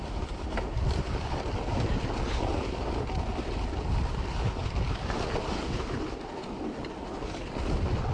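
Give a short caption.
Wind rushing over the microphone of a camera riding on a cyclocross bike, mixed with the tyres' noise on packed snow.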